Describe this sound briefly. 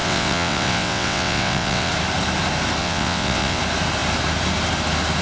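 Massey Ferguson 7618 tractor and Pöttinger Impress 185V Pro round baler running steadily while baling barley straw: engine and baler machinery under load.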